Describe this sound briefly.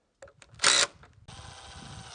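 Power drill driving long screws into framing lumber.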